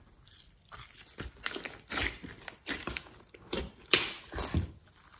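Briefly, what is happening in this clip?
Glossy homemade slime being stretched, folded and squeezed by hand, giving irregular clicks and squishes with short pauses between handfuls.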